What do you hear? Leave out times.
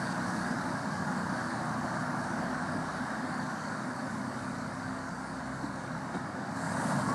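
Class 101 first-generation diesel multiple unit's underfloor diesel engines running under power as it pulls away.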